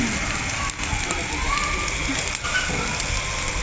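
Food sizzling on a charcoal barbecue grill, a steady hiss with a few sharp crackling pops from the burning charcoal, about a second in and again near the middle.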